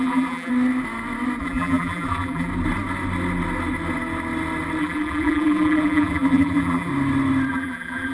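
Peugeot 306 Maxi Kit-Car's naturally aspirated 2.0-litre four-cylinder racing engine running hard at high revs, heard from inside the cabin, its pitch shifting up and down.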